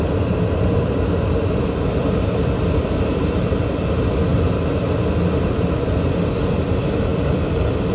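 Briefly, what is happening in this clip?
Hotel room air conditioner running with a steady hum and whir, heard right up against the unit. A brief knock sounds in the first moment.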